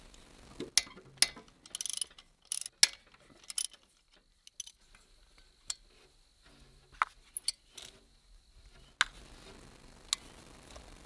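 Hand socket ratchet clicking as the bolts holding a diesel fuel shutoff solenoid are turned out: short runs of quick clicks with pauses between, then scattered single clicks.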